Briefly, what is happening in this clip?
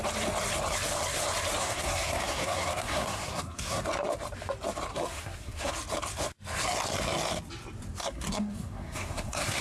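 Wooden pestle grinding and scraping a gritty seed and sugar mix round a clay bowl, continuous rubbing broken by a few short pauses. It is the hand-grinding of sardai ingredients.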